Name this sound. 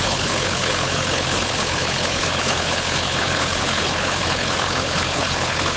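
tractor engine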